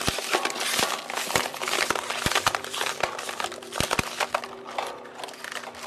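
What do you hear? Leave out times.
Homemade gear-driven plastic shredder chewing up a plastic water bottle: dense crunching, crinkling and sharp cracks of the plastic over a steady drive hum.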